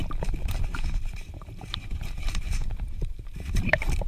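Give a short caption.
Muffled underwater sound picked up by a submerged camera: a low water rumble with scattered sharp clicks and knocks and swells of noise.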